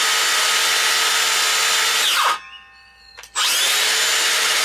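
Makita DHS680Z cordless brushless circular saw running free with no load, a loud steady whine. It winds down and stops about two and a half seconds in, a click follows, and about a second later it is started again, rising as it spins up, and runs until it stops near the end.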